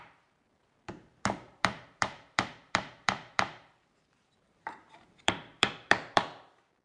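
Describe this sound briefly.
Wooden mallet tapping a wooden pad held over tapered wooden pins, driving them through a mortise-and-tenon joint.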